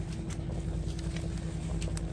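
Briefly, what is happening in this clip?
Steady low rumble with a faint hum, and light knocks and scrapes from a wooden spoon stirring thick maize-flour porridge in an aluminium saucepan over a wood fire.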